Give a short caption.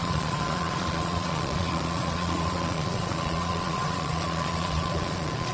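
Steady running hum of machinery in a small sugarcane crushing plant.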